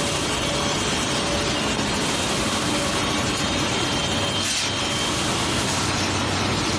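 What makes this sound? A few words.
woodworking machinery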